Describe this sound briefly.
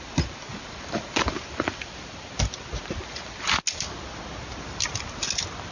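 Sharp, irregular clicks and ticks of shock-corded tent pole sections knocking together as a pole is slid out of the tent's sleeve and broken down into its segments.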